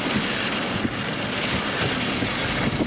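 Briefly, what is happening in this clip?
Strong wind rushing over the microphone in steady, buffeting gusts, with a low rumble underneath.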